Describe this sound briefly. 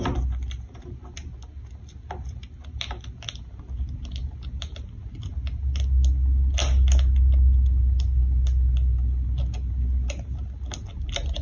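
Scattered plastic clicks and taps from an HP dv6 laptop keyboard being handled and pressed into its bay, its keys clacking under the fingers.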